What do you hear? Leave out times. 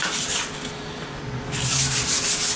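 Small abrasive block scrubbed quickly back and forth by hand along the steel side of a chainsaw bar, polishing off surface rust. The strokes come in an even, rhythmic scrubbing.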